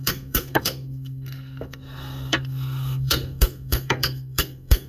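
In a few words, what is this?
hammer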